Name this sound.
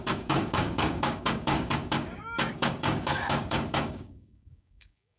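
knocking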